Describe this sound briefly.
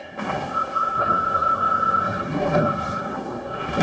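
Subway car's automated station announcement over the car's speakers.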